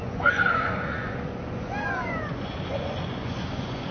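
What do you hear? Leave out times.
Animal calls.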